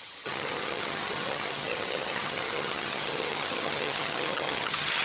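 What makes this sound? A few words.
wind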